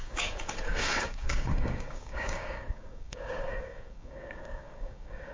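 Knocks and clicks as a handheld hot-wire foam cutter is picked up and set against a block of Styrodur foam, the loudest about one and a half seconds in. After that comes a fainter steady sound while its heated wire cuts through the foam.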